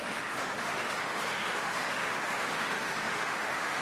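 Large seated audience applauding steadily in a reverberant hall.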